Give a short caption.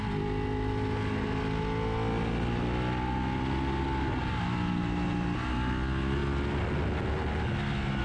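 Ducati 1299 Panigale Anniversario's Superquadro L-twin engine running hard on track.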